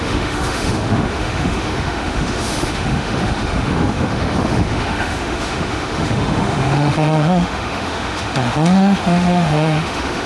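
Low rumble of support-boat motors and wind on the microphone across the harbour. Indistinct voices talk briefly in the second half.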